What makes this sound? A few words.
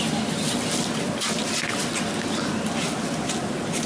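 ambience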